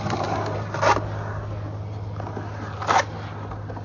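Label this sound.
skateboard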